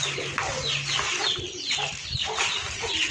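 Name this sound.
chicken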